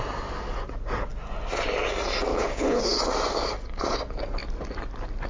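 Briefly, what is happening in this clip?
Close-miked eating of a whole roast chicken: gloved hands tear the meat apart while the eater chews and smacks her lips, making many small wet clicks.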